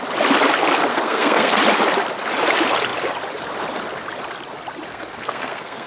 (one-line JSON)
{"title": "Lac Butgenbach, Belgique - Small waves on the lake", "date": "2022-01-05 11:20:00", "description": "Windy snowy day.\nTech Note : Sony PCM-D100 internal microphones, wide position.", "latitude": "50.43", "longitude": "6.24", "altitude": "553", "timezone": "Europe/Brussels"}